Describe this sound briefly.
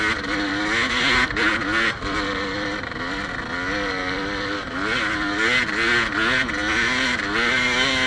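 Enduro dirt bike engine under load, its revs rising and falling over and over as the throttle is worked on a rough climb.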